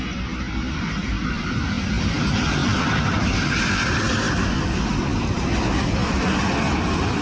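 Boeing 787 Dreamliner airliner passing low overhead on final approach, gear down: a loud jet roar with a low rumble that swells about two and a half seconds in and holds.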